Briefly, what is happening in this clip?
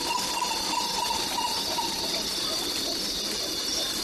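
Jungle ambience: a steady, high-pitched drone of insects throughout.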